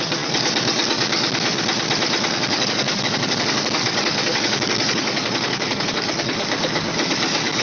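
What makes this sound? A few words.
impact wrench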